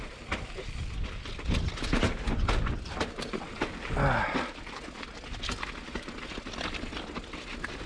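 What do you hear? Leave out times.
Mountain bike rolling down a steep rock slab: a constant low rumble from the tyres on rock, with frequent sharp clacks and rattles from the bike over the bumps.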